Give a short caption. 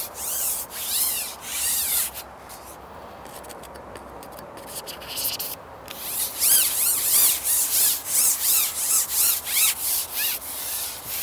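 Carbon fishing pole being shipped out and back through the hands.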